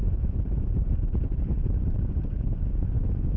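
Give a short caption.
Wind on the microphone of an outdoor treetop nest camera: a loud, steady low rumble that runs without a break.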